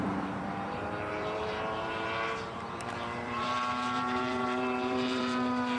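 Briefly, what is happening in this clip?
Model Zero warbird's engine buzzing overhead in flight.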